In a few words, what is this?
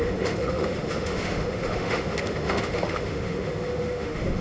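fishing boat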